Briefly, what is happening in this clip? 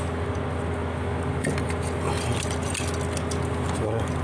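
Scattered clicks and metallic clinks of hands working wiring-harness connectors and tools on an engine.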